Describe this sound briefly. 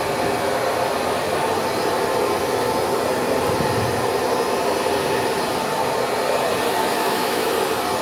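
Hair dryer running steadily on its low, cool setting, blowing poured paint across a canvas in a Dutch pour.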